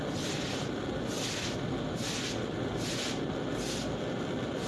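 Small butane blowtorch burning steadily, with a high hiss that swells and fades about once a second.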